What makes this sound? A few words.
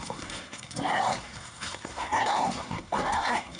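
dog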